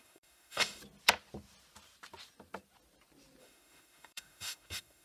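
Several sharp knocks and clicks of things being handled, the loudest two about a second and a second in, two more near the end.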